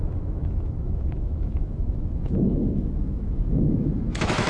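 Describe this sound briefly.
A low rumble.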